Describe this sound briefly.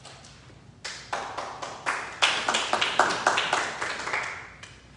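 A small congregation clapping.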